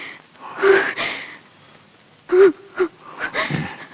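A woman's frightened, gasping breaths: one sharp gasp about a second in, then three quick ones in the second half, each with a short catch in the voice.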